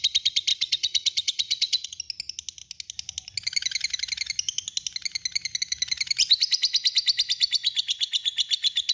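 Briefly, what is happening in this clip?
Lovebird's long 'ngekek' chatter, a rapid, unbroken high trill.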